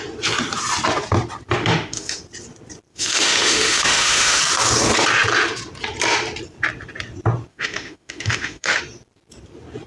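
Paper and plastic craft materials handled and rustling, with light taps and clicks and one longer rustle lasting about two and a half seconds from about three seconds in.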